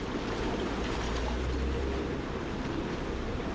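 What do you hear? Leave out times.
Steady rush of river water over a shallow rocky riffle.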